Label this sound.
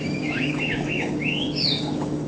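white-eye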